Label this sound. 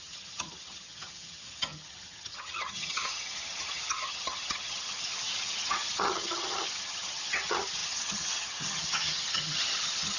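frying pan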